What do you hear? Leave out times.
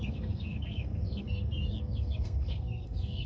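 A brood of young chickens cheeping continuously, many short high chirps overlapping.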